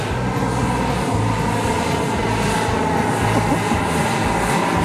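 Turbine-powered radio-controlled scale Eurocopter EC135 helicopter flying, with a steady high turbine whine over the thrum of the rotor.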